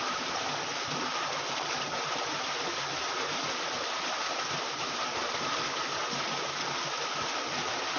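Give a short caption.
Steady rushing of water flowing along a concrete irrigation canal, with a thin steady tone above it.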